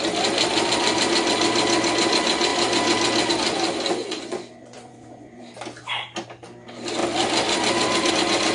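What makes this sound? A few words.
sewing machine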